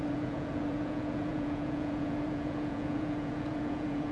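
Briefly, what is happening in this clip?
A steady mechanical hum with an even hiss and one unchanging tone, like a fan or blower running.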